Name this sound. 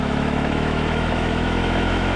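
motorcycle engine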